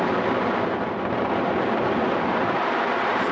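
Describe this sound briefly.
Airflow rushing past the microphone of a camera mounted on a hang glider in flight: steady, loud wind noise.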